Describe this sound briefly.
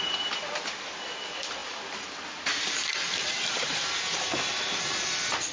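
Bus card validator beeping as cards are tapped.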